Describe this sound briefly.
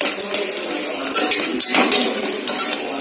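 Cashews and raisins frying in ghee in a pressure cooker, sizzling while a spoon stirs them and clinks irregularly against the pot.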